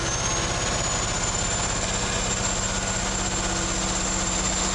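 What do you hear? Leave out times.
Kenworth semi truck's diesel engine running steadily, heard from inside the cab.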